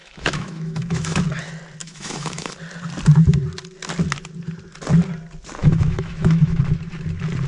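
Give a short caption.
Marin Mount Vision mountain bike being lifted and pushed over fallen trees: irregular knocks, thunks and clatter of the bike against logs and dead branches.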